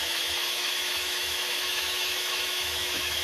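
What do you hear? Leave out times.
Electric hand mixer running steadily, its beaters whisking batter in a glass bowl.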